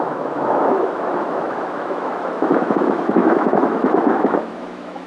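The noise of a felled tree crashing down a brushy hillside fades away. About two and a half seconds in, a galloping horse's hoofbeats clatter for about two seconds and then cut off.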